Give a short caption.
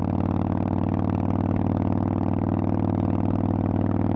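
Harley-Davidson Sportster Forty-Eight's 1200 cc V-twin running loud through Vance & Hines exhaust pipes while the bike is ridden, a steady deep note.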